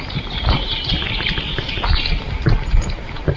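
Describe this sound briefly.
Close movement noise from a dog wearing a camera: scattered short knocks and rustles over a low rumble.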